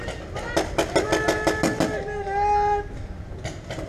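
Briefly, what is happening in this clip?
Paintball markers firing in strings of sharp pops.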